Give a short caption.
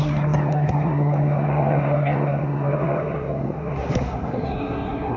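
Helicopter flying overhead.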